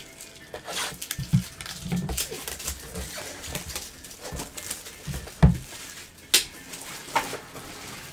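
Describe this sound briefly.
Cardboard box of 2021 Panini Certified football card packs being opened and handled: irregular taps, rustles and scraping, with a few dull thumps.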